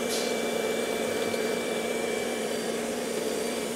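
iRobot Roomba j7+ Combo robot vacuum running, a faint steady whir with a low hum.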